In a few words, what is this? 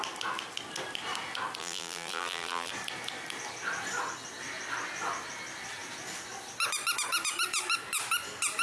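dog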